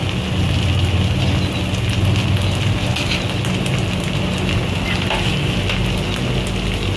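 Semolina uttapam batter frying in a little oil on a nonstick pan over a medium flame: a steady sizzle with a few scattered crackles.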